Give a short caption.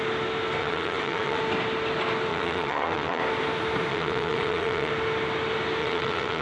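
High-reach demolition excavator running steadily, its engine and hydraulics giving a constant whine over a dense mechanical noise.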